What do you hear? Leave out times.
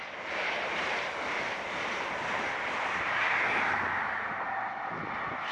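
High Speed Train with Class 43 diesel power cars passing at speed.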